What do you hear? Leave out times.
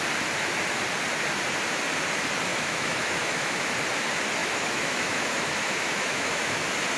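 Waterfall rushing: a steady noise of water pouring down a rock face into a pool.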